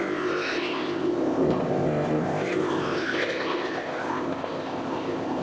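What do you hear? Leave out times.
Several racing stock car engines running hard as a pack laps the track. Their pitch keeps rising and falling as cars accelerate and pass one after another.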